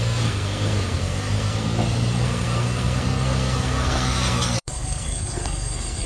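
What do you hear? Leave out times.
An engine running steadily at a low, even pitch.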